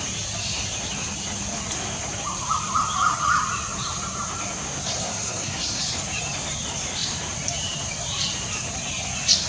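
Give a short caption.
Garden ambience of assorted small birds chirping and calling over a steady high hiss.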